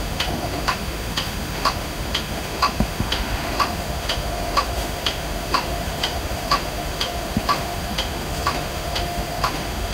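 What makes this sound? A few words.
ticking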